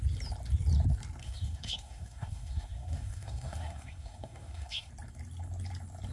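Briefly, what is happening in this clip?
Water from a small fountain jet splashing and trickling into a plastic-tub bird bath as house sparrows bathe in it, with a dozen or so short, scattered sparrow chirps.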